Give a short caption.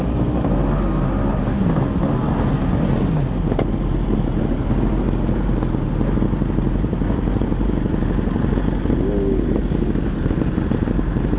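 Motorcycle engines running steadily: a Yamaha RX100's two-stroke single-cylinder engine at low revs, with a group of sport bikes idling around it. The pitch rises and falls briefly a few times as throttles are blipped.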